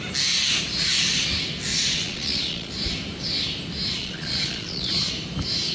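Wild birds singing in a forest: a run of short, high, downward-slurred notes about two a second, with a louder, rougher call about half a second in.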